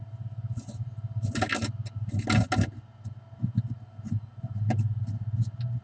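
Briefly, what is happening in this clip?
Blue tit scrabbling inside a wooden nest box.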